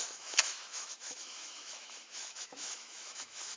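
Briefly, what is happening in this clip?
Handling noise from a rod and a Shimano Calcutta Conquest DC 200 baitcasting reel during fishing.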